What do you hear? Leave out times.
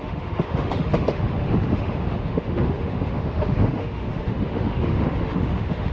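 Express train coaches running along the line, heard from on board: a steady rumble with the wheels clattering over the rails.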